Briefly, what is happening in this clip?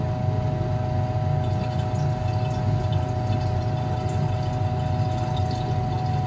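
Rinse water being decanted off gold powder from a glass beaker into a glass Erlenmeyer flask.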